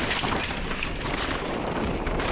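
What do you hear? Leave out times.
Wind rushing over the microphone of a mountain bike descending a loose, rocky dirt trail, with the tyres crunching on gravel and the bike knocking and rattling over stones throughout.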